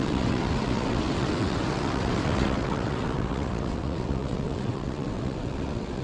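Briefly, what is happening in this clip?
Ocean surf breaking and washing up a beach, with wind on the microphone.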